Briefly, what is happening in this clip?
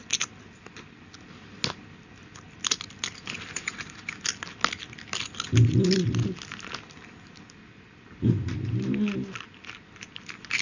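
A cat crunching and chewing a dried bonito chip, with irregular small crisp cracks.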